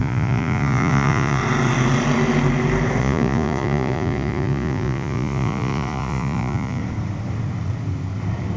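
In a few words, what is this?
race cars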